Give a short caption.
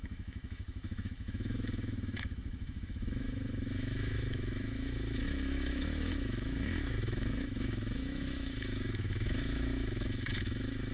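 Dirt bike engine running under load on a forest trail, heard from a helmet camera, with a rumbling low end and occasional sharp knocks.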